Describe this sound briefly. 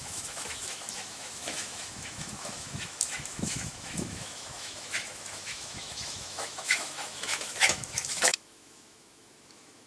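Two toy poodles playing with a ball on concrete: scattered taps and scuffs of paws and the ball, with some dog sounds among them.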